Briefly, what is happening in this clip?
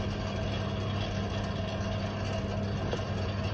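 Steady low machine hum, even throughout, with no separate clicks or beeps standing out.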